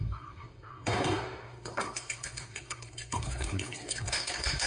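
A metal fork beating a raw egg with water in a glass bowl: rapid clicking of fork against glass, starting about two seconds in and growing faster and louder. A single sharp sound comes about a second in, before the beating starts.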